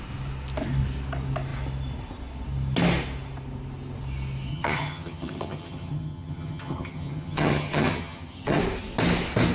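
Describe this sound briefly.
Plastic panels of an RFL Caino fence rack being pressed and knocked into place by hand: scattered clicks and knocks.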